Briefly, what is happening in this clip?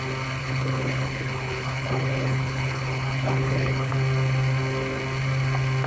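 A steady low electrical or mechanical hum, with a few faint clicks.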